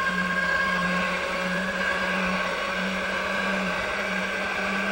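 Electric motor attachment of a roller pasta machine running steadily, a low, even whir as it turns the rollers that knead the pasta dough.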